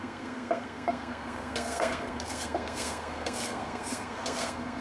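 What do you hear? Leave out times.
A utensil scraping and clicking against a frying pan as stir-fried bean sprouts and minced chicken are pushed out into a bowl. The sharp clicks and scrapes come irregularly throughout, over a steady hum.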